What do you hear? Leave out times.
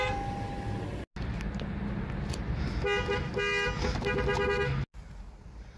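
Car horns of Japanese cars, a Subaru and a Lexus RX among them, sounded by short presses on the steering-wheel pad: a honk.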